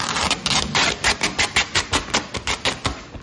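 Vinyl wrap film worked by hand on a car panel: a quick run of sharp crackling snaps, about five a second, for a little over two seconds, then one more snap near the end.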